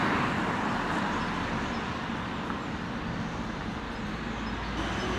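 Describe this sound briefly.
Electric street trams running on city track. A tram rolls close past.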